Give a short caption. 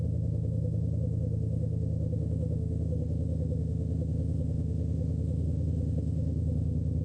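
2011 Ford Mustang GT's 5.0-litre Coyote V8 idling steadily through its stock exhaust with the mufflers deleted: a loud, deep, even burble.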